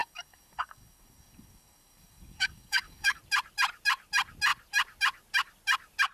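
Turkey yelps: two or three short notes about half a second to half a second in, then a steady run of about a dozen evenly spaced yelps, roughly three a second.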